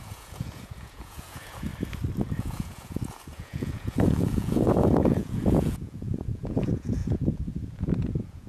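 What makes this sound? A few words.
wind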